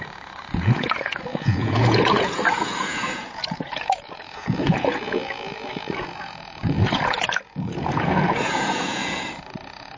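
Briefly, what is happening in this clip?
Scuba diver breathing through a regulator underwater.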